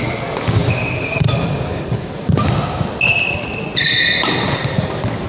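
Badminton rally: rackets striking the shuttlecock about once a second, with short high squeaks of shoes on the court mat between the shots.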